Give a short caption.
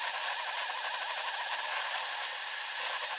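SeeMeCNC Orion delta 3D printer running a print, its sound sped up tenfold along with the picture.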